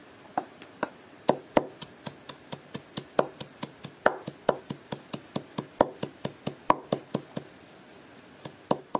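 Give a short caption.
Knife chopping vegetables on a cutting board.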